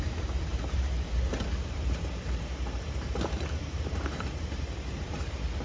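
Portable butane camping stove burning under a pot of boiling water: a steady low roar from the burner, with a few light ticks and pops from the boiling pot.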